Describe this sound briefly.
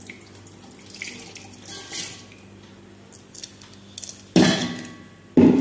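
Water trickling and dripping as soaked rice is tipped from a steel bowl into a steel mixer-grinder jar, with small ticks of grains and metal.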